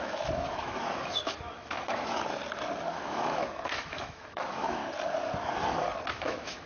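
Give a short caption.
Skateboard wheels rolling on a concrete mini ramp, with about five sharp clacks of the board hitting the ramp spread through.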